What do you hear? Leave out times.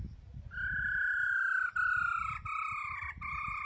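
Black-throated laughingthrush singing.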